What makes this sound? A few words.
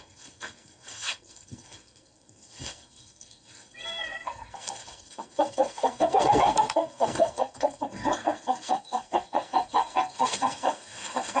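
chicken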